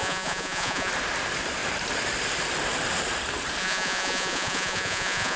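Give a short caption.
Zucchini and onion sizzling on a hot copper grill mat in a small propane grill, a steady hiss.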